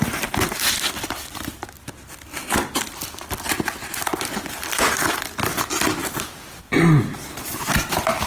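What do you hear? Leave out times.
Pocket-knife blade slitting packing tape on a cardboard box in short, scattered scrapes and clicks.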